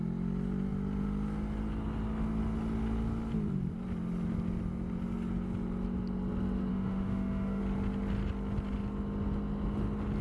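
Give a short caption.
Suzuki GW250's 248 cc parallel-twin engine pulling under acceleration.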